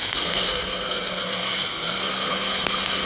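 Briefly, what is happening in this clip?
Jet ski running at speed on a river: a steady engine tone under the hiss of spray and wake, with a few sharp ticks of water drops striking the camera.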